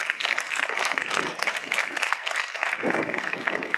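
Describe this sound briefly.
Audience applauding: a dense, even clatter of many hands clapping, with voices mixed in.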